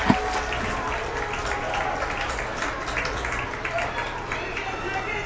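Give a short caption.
Field ambience at a soccer game: distant players' voices and shouts over a steady low hum.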